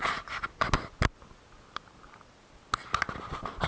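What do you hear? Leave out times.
Fingers rubbing and knocking on a chest-mounted action camera right by its microphone: two clusters of loud scrapes and taps.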